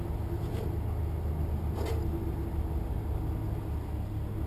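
Honda CBR motorcycle engine idling with the bike standing still: a steady low rumble.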